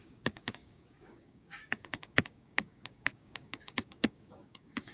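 Stylus tapping and clicking against a tablet screen during handwriting: a faint, irregular series of light clicks, with a short pause about half a second in.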